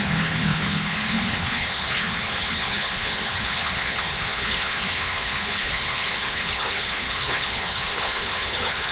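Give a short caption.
Steady mechanical noise.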